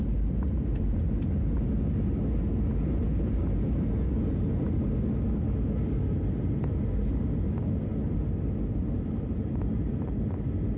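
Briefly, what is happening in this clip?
Airbus A320 landing rollout heard from the cabin: a loud, steady low rumble of the engines and the wheels on the runway.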